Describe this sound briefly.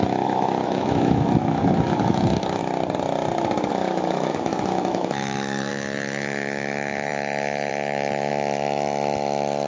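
The two-stroke chainsaw engine of a home-built scooter running under way.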